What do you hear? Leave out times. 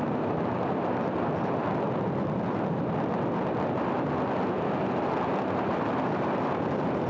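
2021 Aprilia Tuono V4 1100 motorcycle at speed: steady wind rush over the microphone with the V4 engine running under it, holding a steady pace with no big revs or shifts.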